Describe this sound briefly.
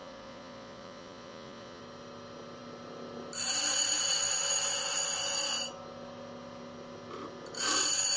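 Vevor 8-inch variable-speed bench grinder running steadily.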